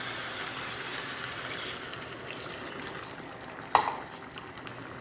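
A cup of water poured into a steel pan of turnips frying in hot spiced oil, hissing and bubbling for about two seconds, then dying down to a low simmer. A single sharp knock about four seconds in.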